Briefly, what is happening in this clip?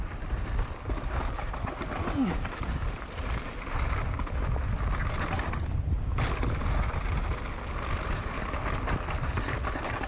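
Mountain bike riding fast down a dirt forest trail: tyres rolling over loose dirt and the bike rattling, under steady wind rumble on the microphone.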